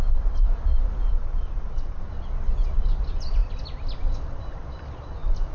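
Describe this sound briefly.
Riverside ambience.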